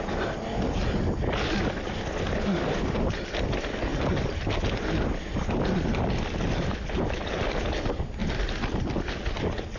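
Wind buffeting the microphone over a constant clatter of irregular knocks and rattles from an electric mountain bike being ridden over rough trail.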